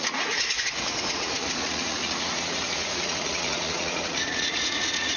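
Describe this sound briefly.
Hyster S150A LPG forklift.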